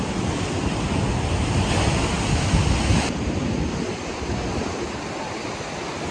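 Sea surf surging and breaking in a narrow rocky inlet, with wind buffeting the microphone; the low rumble eases about halfway through.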